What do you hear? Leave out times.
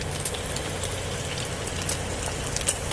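Pork belly sizzling on a pan over a portable gas burner, with scattered crackles and pops over a steady low hum.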